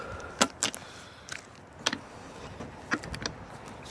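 A handful of separate sharp clicks and light knocks from a gloved hand working the catch on a Mercury 50 hp four-stroke outboard's top cowling as the cover is released.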